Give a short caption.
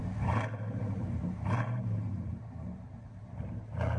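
2020 GMC Sierra 1500's 5.3-litre V8 running through a true dual exhaust with Tunnel Ram performance mufflers and quad tips. It idles with a deep rumble.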